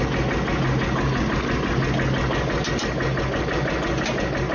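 1941 Witte 12-horsepower single-cylinder diesel generator set running steadily with a rapid, even firing beat. Two sharp clicks come about three and four seconds in as the disconnect switch box is closed.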